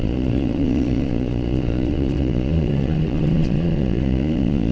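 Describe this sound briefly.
Business jet cockpit noise during the landing rollout: a steady hum of engines and airflow.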